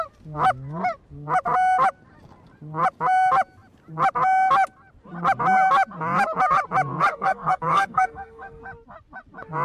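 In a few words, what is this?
goose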